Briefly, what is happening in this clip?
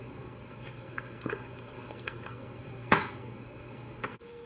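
A metal spoon stirring seasoning into a pot of simmering seafood-boil broth: a few light scrapes and clinks.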